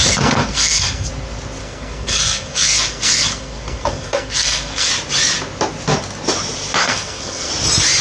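Hard plastic tool cases being moved and set down on a tile floor: scattered knocks and clatter with scraping slides between them.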